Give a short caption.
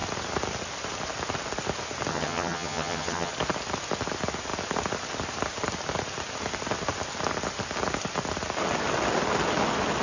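Heavy rain falling on tent fabric and forest foliage: a steady hiss with many separate drop hits.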